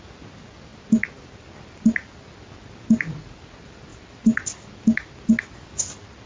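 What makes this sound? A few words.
clicking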